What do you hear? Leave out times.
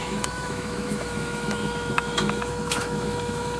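Stuart Major model beam engine running: a steady mechanical hum with irregular light clicks and knocks. The noises come from its parts being only loosely assembled.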